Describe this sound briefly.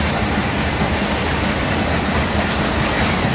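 Freight train of tank cars, covered hoppers and boxcars rolling past close by: a loud, steady rumble of steel wheels on rail, with the clack of wheels passing over rail joints.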